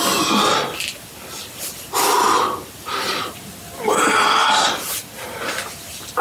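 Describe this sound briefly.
Heavy breathing of a man straining through dumbbell curls.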